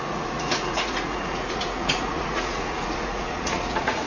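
Scad fish frying in hot oil: a steady sizzle with scattered sharp crackles.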